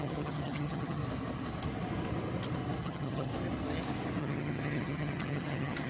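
Steady rumble of a small fishing boat's motor, with a few faint clicks.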